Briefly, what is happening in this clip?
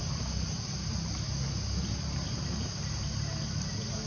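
A steady, high-pitched drone from a chorus of insects, running without a break.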